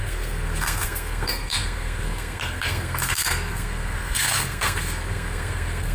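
Embossed metallic foil being folded and pressed around a small wooden block, and the block handled on the table: a scatter of short crinkles and taps, the loudest about three and a half seconds in, over a faint steady hum.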